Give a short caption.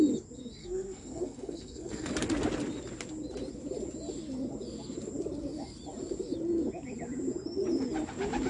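A flock of domestic fancy pigeons cooing continuously, many birds calling over one another. A few brief bursts of noise break in.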